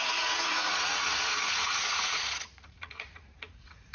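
Cordless electric ratchet running for about two and a half seconds as it spins out an engine bolt, then stopping, followed by a few light clicks of tool and metal.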